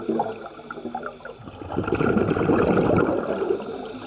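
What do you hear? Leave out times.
Underwater sound of a scuba diver breathing through a regulator.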